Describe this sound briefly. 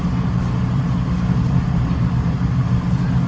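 Steady low machine hum with a faint hiss, unchanging throughout.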